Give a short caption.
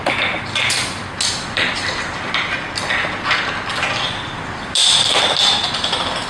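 Plastic bottle caps clicking and clattering on a laminate floor as a male eclectus parrot pushes and picks them up with its beak. There are many light taps.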